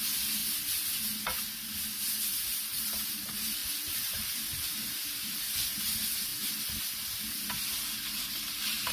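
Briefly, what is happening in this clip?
Spiralized carrot noodles sizzling in a frying pan while being stirred with a wooden spatula.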